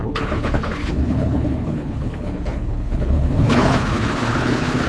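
Ford Mustang's engine starting, then running and revving louder as the car pulls away, with a rising rush of noise from about two-thirds of the way in.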